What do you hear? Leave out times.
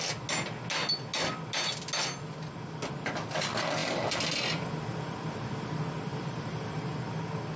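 Chipping hammer striking fresh welds on steel to knock off the slag.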